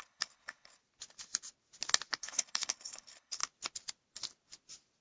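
A folded sheet of origami paper being handled and creased by hand: irregular soft crinkles and rustles, with a short pause near the end.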